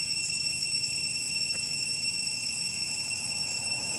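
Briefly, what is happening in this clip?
Steady, high-pitched drone of an insect chorus that does not vary.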